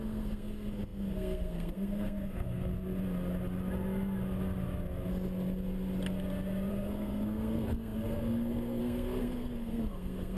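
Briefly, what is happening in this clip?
Renaultsport Clio Cup 200 race car's four-cylinder engine running hard at high revs, heard from inside the cabin over heavy road and wind rumble.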